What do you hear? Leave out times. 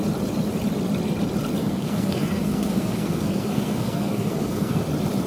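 Floodwater pouring and trickling steadily down through a curbside storm drain grate as it is cleared of leaves and twigs, with a few light clicks from the debris being handled.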